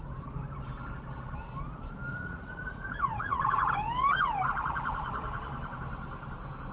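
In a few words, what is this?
siren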